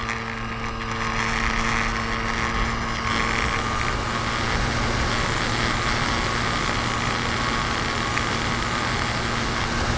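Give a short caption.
RC Cessna 182 model's motor and propeller running, heard from its wing-mounted camera with wind rushing over the microphone.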